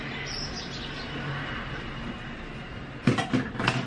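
Clothes being handled for hanging to dry, with a cluster of sharp knocks and rattles about three seconds in, over a steady background rumble.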